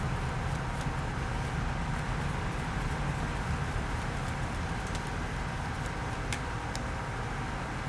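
Steady outdoor background noise, a low rumble with hiss, and a few faint clicks of a tarot deck being shuffled in the hands.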